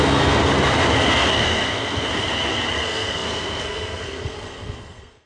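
Railway train noise with steady high-pitched tones, fading out to silence about five seconds in.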